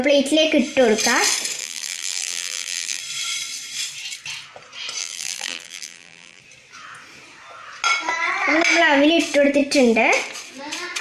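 Dry flattened rice (aval) poured and scraped off a ceramic plate onto a paper plate: a rustling, hissy scrape lasting a few seconds, then a few small taps and scrapes.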